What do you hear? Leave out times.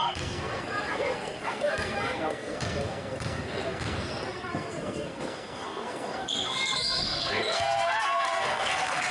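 Basketball game in a large gym.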